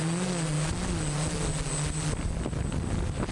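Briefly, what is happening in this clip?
Quadcopter's electric motors and propellers buzzing, heard from the camera on the craft.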